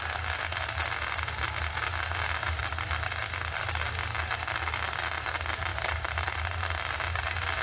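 Ground fountain fireworks spraying sparks: a steady hissing rush with a dense, fast crackle.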